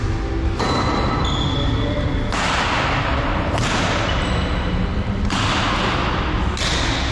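Badminton rally: rackets smacking the shuttlecock about five times, roughly every second and a half, each hit echoing in the hall, with brief shoe squeaks on the court floor between hits.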